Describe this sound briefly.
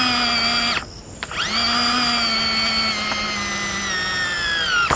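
Steady, high-pitched insect chorus in a forest, with faint scattered clicks.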